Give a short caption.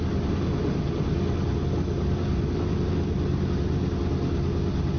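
The twin Wright R-2600 radial engines of a B-25 Mitchell bomber running steadily, heard from inside the cockpit as a loud, deep, unbroken drone.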